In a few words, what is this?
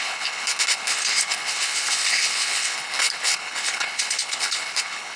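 falling snow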